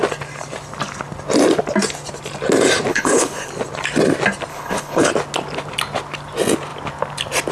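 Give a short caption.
Close-miked eating of spicy squid noodles: noodles slurped in irregular bursts.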